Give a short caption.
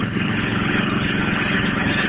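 Yağmur YET 300 two-wheel walking tractor's engine running steadily at a constant speed, slowly growing louder.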